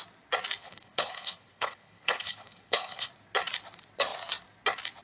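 Footsteps in an even walking rhythm: about nine sharp steps, one every two-thirds of a second or so.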